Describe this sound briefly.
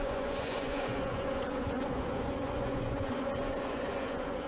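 Honeybee colony buzzing around a comb frame lifted out of an open hive, a steady even hum.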